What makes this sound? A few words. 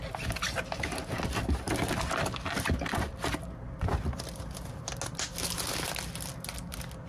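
plastic wrap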